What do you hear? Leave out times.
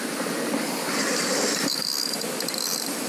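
Drag of a Penn Spinfisher spinning reel buzzing in stretches as a hooked redfish pulls line off against it.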